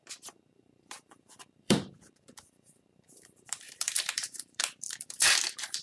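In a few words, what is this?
foil wrapper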